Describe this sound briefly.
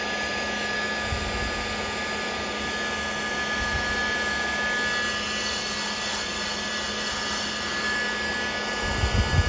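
Heat gun running steadily, its fan blowing air through a long flexible metal extension tube while it warms up to full heat before shrinking a hose clamp.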